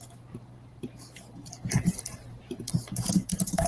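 Computer keyboard typing: a few scattered key clicks about two seconds in, then quick, dense typing from about three seconds in, with one sharper, louder click near the end. Before the typing there is only a faint steady hum of room tone.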